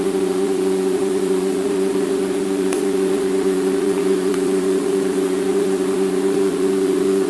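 Steady electrical hum made of several even tones, like mains hum, with a faint click about two and a half seconds in.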